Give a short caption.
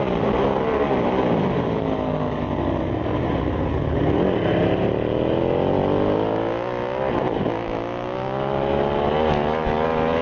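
On-board sound of a Ducati 995 V-twin superbike engine at racing speed, its revs climbing and dropping again and again through the gear changes.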